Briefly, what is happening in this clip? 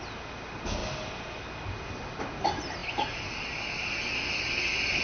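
JR Kyushu 821 series electric train pulling out and accelerating.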